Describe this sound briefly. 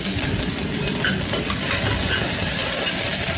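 Chopped onion and green chillies sizzling in hot oil in a pressure cooker, stirred with a spoon that scrapes and clicks against the pot.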